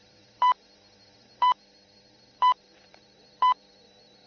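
Swiss Broadcasting Corporation shortwave time signal: short beeps about a second apart, then a slightly higher-pitched final beep at the very end, the last tone marking exactly 11 hours GMT. Faint steady tones of shortwave reception sit underneath.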